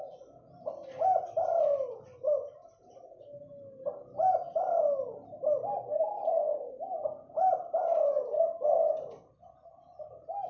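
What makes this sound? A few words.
spotted dove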